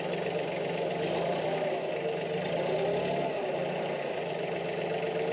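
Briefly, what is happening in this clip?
Branson 2515H compact tractor's three-cylinder diesel engine running under load, its pitch rising and falling again and again as the front loader's tooth bar digs in at the base of a small tree and tips it out of the ground.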